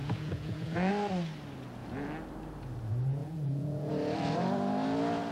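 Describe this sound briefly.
Opel Manta 400 rally car's engine revving hard at speed, its pitch rising and falling as the driver lifts and gets back on the throttle.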